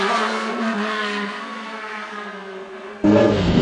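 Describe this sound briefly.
Sports-prototype race car engines.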